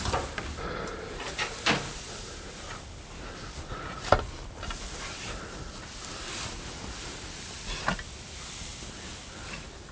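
Rustling of hay being handled, with a few scattered knocks, the loudest about three and a half seconds in.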